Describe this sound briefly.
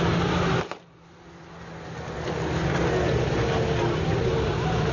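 Automatic-weapon fire at a WWII battle re-enactment: about ten separate shots.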